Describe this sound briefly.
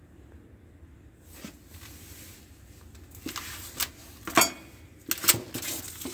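A series of short, sharp knocks and clicks, irregularly spaced.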